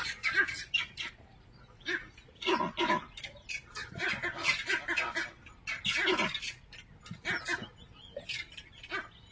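A leopard and porcupines scuffling at close quarters: harsh animal calls come in irregular bursts about once a second, some dropping in pitch, with quieter gaps between.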